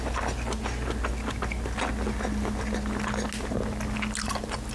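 Close-miked chewing of seafood-boil shrimp, with many small wet mouth clicks, over a faint steady hum.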